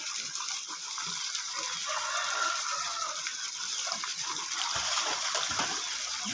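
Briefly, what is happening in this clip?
Pool water splashing and sloshing as a child swims and kicks, over a steady rushing hiss of water.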